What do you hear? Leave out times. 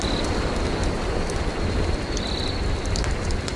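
Wood fire crackling in a stove's firebox.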